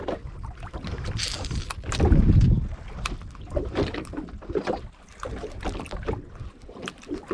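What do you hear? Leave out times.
Water slapping and knocking against the hull of a small open fishing boat drifting at sea, with scattered clicks and knocks.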